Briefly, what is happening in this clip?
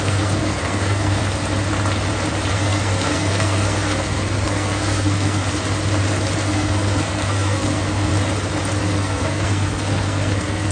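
Pork and tofu in soybean-paste sauce simmering and bubbling in a nonstick wok, steady throughout, over a constant low hum.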